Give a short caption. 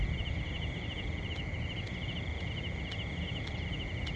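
Night insect chorus of crickets.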